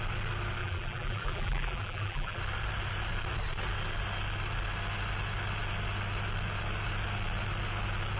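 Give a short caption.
Bus engine, a Mercedes-Benz OM904LA turbodiesel, running at a steady, unchanging speed, heard from inside the bus. The air-conditioning compressor and its pulley run over the engine noise and partly mask it.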